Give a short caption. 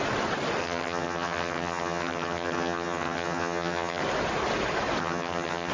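Heavy rain pouring down, a steady, unbroken rushing noise.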